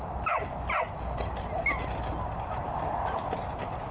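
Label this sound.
puppy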